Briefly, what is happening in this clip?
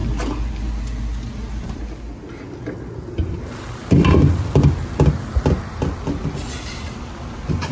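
Aluminium foil crinkling and rustling as it is lifted and handled over trays in an oven, with clinks and clatter of metal trays on the oven rack in irregular bursts.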